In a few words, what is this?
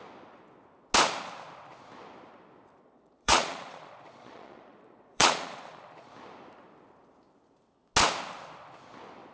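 pistol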